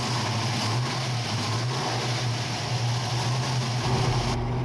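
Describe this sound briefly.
1969 Camaro Z/28's 302 V8 with a cross-ram dual-four-barrel intake idling steadily.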